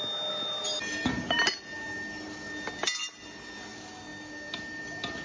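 Metal clanks and knocks from metal moulding flasks and pattern plates being handled and tapped on the sand-casting floor: a cluster of clanks about a second in and one sharp clank about three seconds in, with lighter taps after.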